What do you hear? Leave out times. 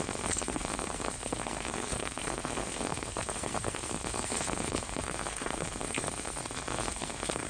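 Rain falling on an open fabric umbrella held overhead and on the rice paddy around it: a steady rain hiss with many irregular sharp drop taps on the canopy.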